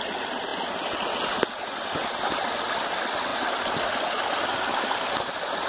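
A small forest stream running steadily, with one sharp click about one and a half seconds in.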